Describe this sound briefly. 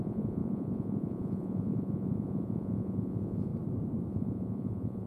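Steady low rumble of road and engine noise inside a moving car's cabin.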